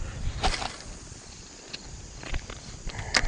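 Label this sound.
insects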